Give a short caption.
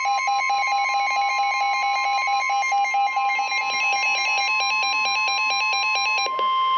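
Several weather alert radios (Midland and Reecom units) sounding their alarms at once, rapid repeating beeps at different pitches overlapping.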